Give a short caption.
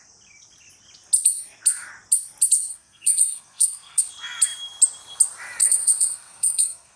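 Palm squirrel giving its chirping alarm call.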